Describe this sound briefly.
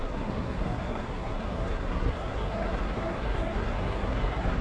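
City road traffic: a steady low rumble of trucks and cars running beside the pavement, with an engine hum that holds one pitch.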